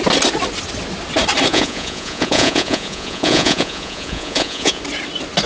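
Steel spatula scraping and knocking against a frying pan while stirring poha, in short strokes about once a second.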